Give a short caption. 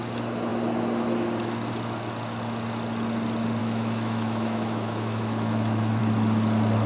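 Lockheed AC-130J Ghostrider's four turboprop engines and propellers overhead: a steady low drone that swells and eases as the aircraft circles.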